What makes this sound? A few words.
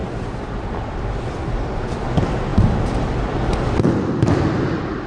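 body falls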